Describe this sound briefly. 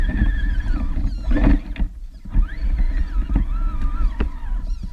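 Whine of the electric motors and gearboxes of radio-controlled scale crawler trucks, rising and falling in pitch as the throttle changes, over a low rumble, with a few sharp knocks.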